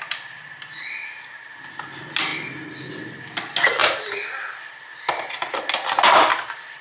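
Small paper cartons of tomato juice being set down and knocked into a clear plastic storage bin: a scattered series of light knocks and scrapes, the loudest about six seconds in.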